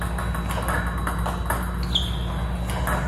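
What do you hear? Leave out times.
Table tennis balls clicking repeatedly: a Power Pong robot feeds short backspin serves that bounce on the table and are returned off a paddle, one exchange after another. A steady low hum runs underneath.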